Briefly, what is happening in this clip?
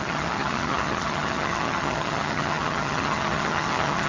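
Heavy rain pouring down steadily.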